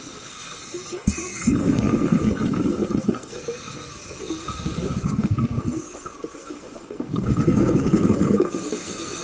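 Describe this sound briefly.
Scuba diver's regulator breathing, heard underwater.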